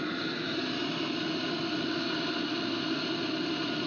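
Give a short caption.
Gas torch burner firing steadily into a homemade bucket furnace, heating aluminium toward melting.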